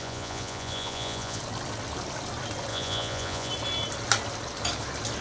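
Biryani rice in coloured water simmering in an aluminium pot on the stove, a steady bubbling hiss over a low hum, with a couple of sharp clicks about four seconds in.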